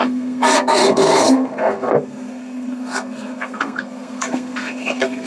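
Rubbing and scraping as a Kenworth W990's tilt hood is heaved open by hand, loudest about half a second in, followed by scattered scrapes and knocks. The hood's pivot points are ungreased, which makes the hood stick.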